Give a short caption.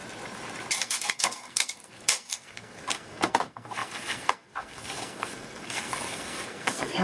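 Plastic deco mesh rustling and crinkling as it is twisted and fluffed onto a wire wreath frame, with scattered light clicks throughout.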